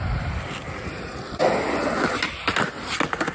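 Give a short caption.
Skateboard wheels rolling on concrete with a steady rumble.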